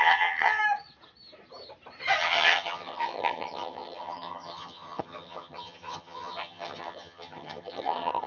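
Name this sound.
rooster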